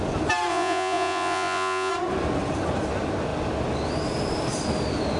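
Horn of a Dongfanghong 21 (DFH21) diesel locomotive sounding one long blast of about a second and a half, starting a little under half a second in, over the steady running noise of the metre-gauge train. A faint high whine rises and falls near the end.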